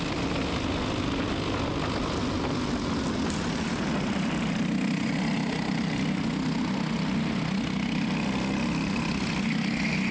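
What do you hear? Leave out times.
Racing go-kart engine running hard at race pace, heard from on board.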